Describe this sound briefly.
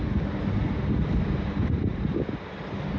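Steady low mechanical rumble with a faint hum, wind buffeting the microphone, and a few low knocks.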